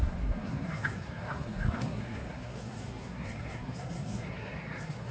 loading... - Bird crows and frogs at the Jerusalem Botanical Gardens
מחוז ירושלים, ישראל, 30 April